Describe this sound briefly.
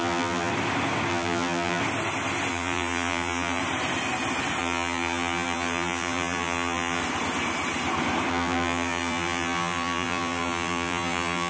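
Diesel engine driving a homemade band sawmill, running steadily while no log is being cut.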